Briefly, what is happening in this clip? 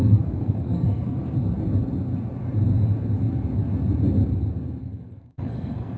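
Steady low rumble of an intercity train running, heard from inside the passenger carriage as wheels roll on the rails.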